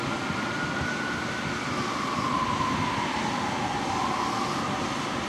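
Fire truck siren on a slow wail, its pitch rising, falling and rising again, over a steady low rumble.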